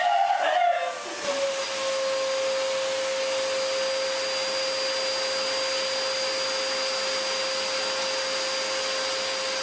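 Upright vacuum cleaner running with a steady, even motor whine. A brief wavering, howl-like vocal sound comes in the first second or so, before the vacuum noise settles.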